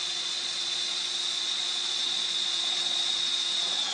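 Drill running steadily at full speed, driving a CAMO hidden-fastener screw through the CAMO Marksman jig into ipe hardwood decking with very little pressure. The whine sags and stops just before the end as the screw seats.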